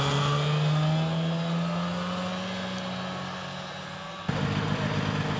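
A 1989 Arctic Cat Jag 340 snowmobile's two-stroke twin engine running as the sled rides away, its steady note slowly fading. Near the end the sound changes abruptly to the engine idling close by, rougher and pulsing.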